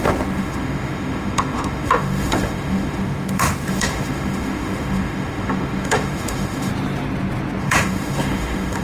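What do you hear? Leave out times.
Sharp metal clicks and clinks of a screwdriver and small parts against the 2001 Suzuki Bandit 1200S's four-carburetor bank during disassembly, about a dozen at irregular intervals, four of them much louder than the rest. A faint low hum runs underneath.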